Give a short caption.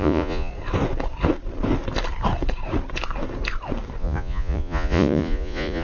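Frozen foam ice being bitten and chewed right at a clip-on microphone.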